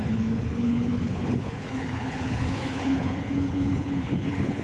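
Bus engine and road noise heard from inside a moving bus, with a steady engine note that climbs slowly in pitch.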